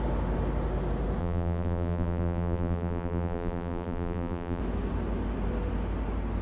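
Amtrak Capital Corridor train standing at the platform, its F59PHI diesel locomotive idling with a steady low drone.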